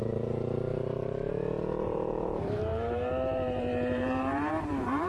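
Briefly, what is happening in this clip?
Yamaha MT25's 250 cc parallel-twin engine running as the bike is ridden, its pitch climbing slowly.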